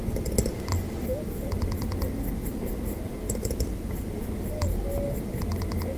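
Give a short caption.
Small brush scrubbing liquid cleaner across the back of a graphics card's circuit board: light scratching with scattered short clicks, over a low steady hum.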